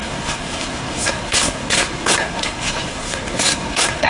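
Tarot cards being handled: a few sharp snaps and flicks of cards, about six, beginning about a second in, over a faint hiss.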